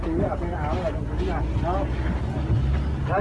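Steady low rumble of a bus engine and road noise heard inside the passenger cabin, with passengers' voices talking quietly over it.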